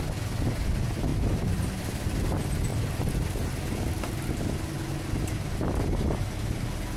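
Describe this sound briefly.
Steady low rumble of motor traffic, with indistinct voices and a few short knocks.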